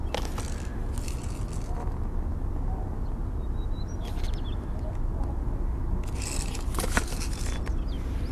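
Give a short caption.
Cardboard box of an airsoft pistol being handled and turned in the hand: scattered bursts of rubbing, scraping and rustling against the card, over a steady low background rumble.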